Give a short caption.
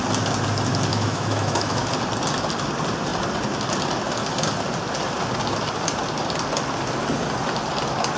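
HO-scale model passenger train running past behind a Proto 2000 EMD E8 locomotive.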